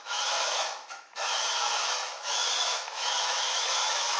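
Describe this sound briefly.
Toy RC car's small electric motor and plastic gearbox whirring, with its tyres on a wooden parquet floor, running on a 2S LiPo battery at 7.4 volts.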